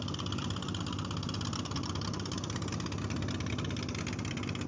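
A wooden boat's engine running steadily, with a fast, even firing beat.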